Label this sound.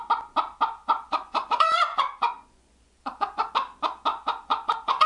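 chicken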